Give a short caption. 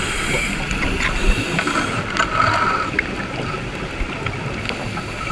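Scuba regulator breathing heard underwater through the camera: hissing inhales alternate with louder rushes of exhaled bubbles, slowly, about two breaths in all.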